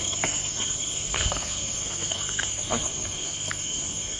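Steady high-pitched trilling of an insect chorus, crickets, with a few scattered faint taps and clicks, the sharpest right at the start.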